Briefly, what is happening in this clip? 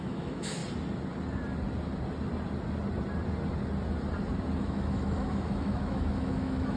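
Indian Railways WAG-9 electric locomotive standing at the platform, its machinery running with a steady hum of low tones over a rushing noise.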